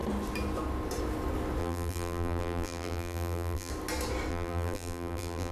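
A spatula scraping and tapping against a stainless steel frying pan as a zucchini pancake is worked loose, with about eight short scrapes and knocks spread over a few seconds, over a steady frying hiss.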